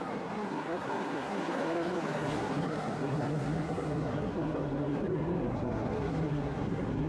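Mercedes-Benz Actros lorry passing close by, its diesel engine and tyres growing louder to a peak in the middle, then fading as it moves off.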